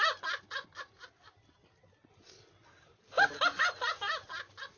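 High-pitched laughter in quick ha-ha-ha bursts: one round trailing off in the first second or so, another breaking out about three seconds in.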